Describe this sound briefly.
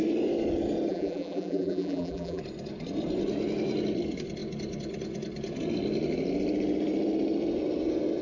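Electric motor and gearbox whine of a Traxxas TRX-4 Land Rover Defender scale RC crawler.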